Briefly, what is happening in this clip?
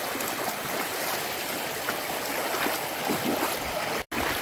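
Shallow stream running over stones: a steady rush and trickle of water, with occasional short knocks.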